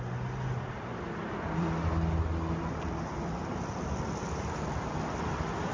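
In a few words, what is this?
traffic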